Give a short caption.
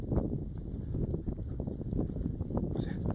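Wind buffeting and handling noise on a phone microphone carried by someone running, a dense rumble broken by quick irregular knocks.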